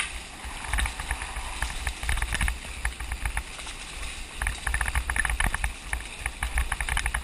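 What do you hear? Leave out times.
Wind rumbling over the camera microphone while a mountain bike rides fast down a rough dirt trail, with a steady run of rattles and knocks from the bike over bumps.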